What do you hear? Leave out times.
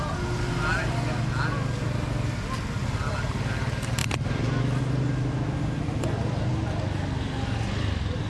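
Busy outdoor market ambience.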